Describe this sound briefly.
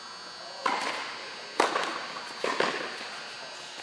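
Tennis ball being struck by racquets and bouncing on an indoor hard court during a rally: four sharp pops with irregular gaps, each ringing on in the echo of the hall.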